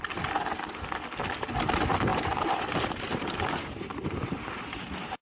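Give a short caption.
Mountain bike riding fast down a rocky dirt singletrack: tyres rolling and crunching over dirt and stones, the bike clattering over bumps, with rushing wind noise on the microphone.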